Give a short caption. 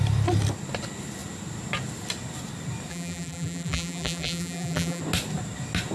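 Knife blade chopping and shaving into a green bamboo pole: a run of sharp clicks and taps, sometimes in quick groups.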